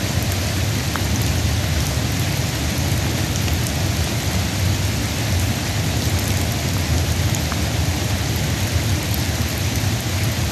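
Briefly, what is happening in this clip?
Sun-shower rain falling steadily: a dense, even hiss with a steady low rumble underneath.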